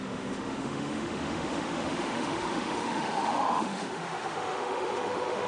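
Toyota Hilux and Mitsubishi L200 pickup engines revving hard as the two trucks pull against each other in a tug of war, their tyres spinning on loose dirt. The engine pitch climbs for about four seconds, drops suddenly, then holds high.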